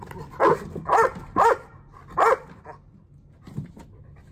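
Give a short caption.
A yellow Labrador retriever panting quickly.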